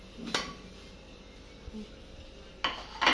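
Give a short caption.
Metal spatula scraping and clinking on a tawa griddle as a cooked paratha is lifted off and set on a plate.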